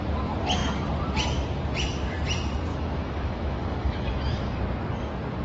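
A wild bird calling: four short, high notes each sweeping downward, evenly spaced about half a second apart, followed about a second later by a few fainter chirps. A steady low rumble runs underneath.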